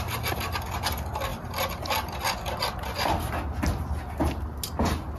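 Irregular knocks and scraping of wood from a man working on a house roof, the knocks getting louder and sharper toward the end, over a low steady rumble.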